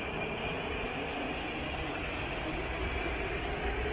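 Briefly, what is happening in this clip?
Prague Metro 81-71M train pulling out of the station.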